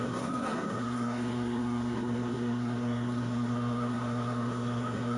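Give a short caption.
Electric pottery wheel motor humming steadily with a thin whine above it, as very wet clay is centred by hand on the spinning wheel head.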